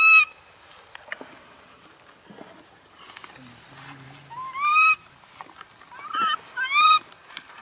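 Infant long-tailed macaque crying with short, high, rising calls: one right at the start, one about four and a half seconds in, then three quicker ones near the end.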